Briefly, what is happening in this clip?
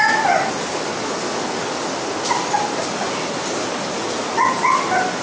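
Young puppy whimpering.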